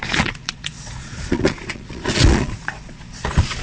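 Rummaging in a cardboard box of snack packets: rustling packaging and light knocks against the cardboard, loudest a little past halfway.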